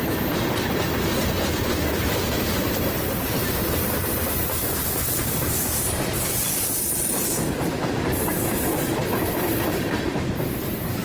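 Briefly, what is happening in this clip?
Freight train of tank cars and open hopper cars passing close by, a steady rumble and clatter of wheels on the rails.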